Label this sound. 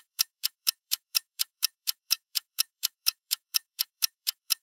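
ticking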